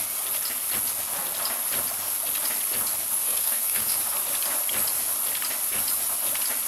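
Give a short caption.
Ultrasonic bottle washing machine running: a steady hiss of water spray with frequent small clicks and clatters from its mechanism, over a high-pitched whine.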